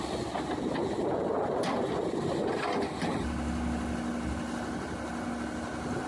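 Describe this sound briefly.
Priestman Bogmaster tracked excavator's diesel engine running and working its hydraulics while digging wet peat.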